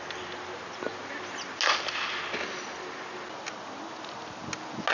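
A bat hitting a softball once with a sharp crack about two seconds in. Another sharp knock comes near the end.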